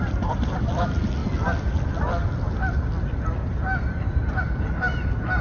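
A flock of geese honking, short calls following one another several times a second, over a steady low rumble.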